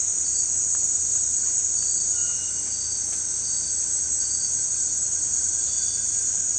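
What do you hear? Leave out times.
Tropical rainforest insect chorus: a steady high shrill drone.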